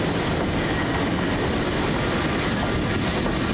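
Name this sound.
steam locomotive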